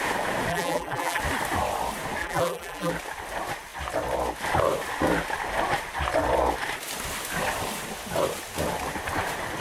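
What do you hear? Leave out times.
Catch dogs and a wild hog they have caught making a noise in a creek, with water splashing underfoot.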